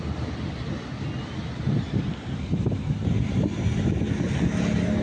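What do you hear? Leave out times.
Road traffic: motor vehicles passing on a wide road.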